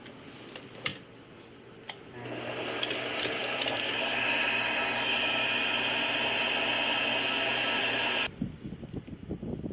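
Small bench metal lathe running while a twist drill in the tailstock bores into a spinning brass rod: a loud, steady motor-and-cutting sound that starts about two seconds in and stops abruptly near the end. A few clicks before it and handling rustles and clicks after it.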